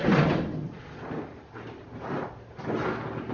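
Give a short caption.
Irregular knocking and rustling.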